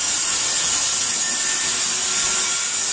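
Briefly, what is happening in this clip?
Handheld electric circular saw running and cutting through a wooden board, a steady high whine over the noise of the blade in the wood.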